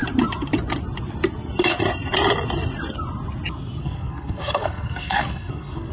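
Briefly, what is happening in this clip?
Aluminium pressure cooker being opened: the metal lid and its clamp bar clank and clink against the pot as the lid is worked free.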